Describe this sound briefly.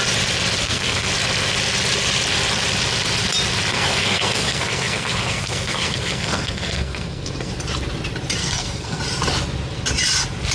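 Spiced curry masala frying in an open steel kadai while it is stirred with a spatula.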